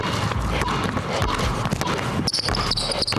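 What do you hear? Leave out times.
Two basketballs dribbled rapidly on a hardwood gym floor, a fast, unbroken run of bounces.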